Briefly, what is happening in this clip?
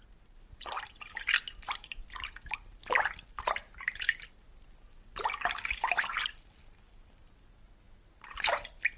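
Water dripping and bubbling in irregular clusters of short plops, with short pauses between the clusters, over a faint steady low hum.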